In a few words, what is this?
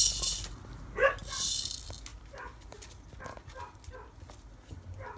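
puppy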